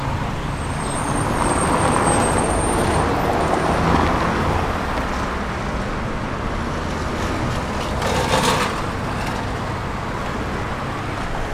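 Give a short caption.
Street traffic: cars, buses and trucks running past with a steady engine hum.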